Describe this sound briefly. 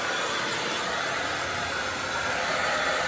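Handheld hair dryer blowing steadily during a blow-dry.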